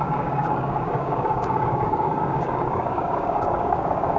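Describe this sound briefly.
Model train running on the layout's main line.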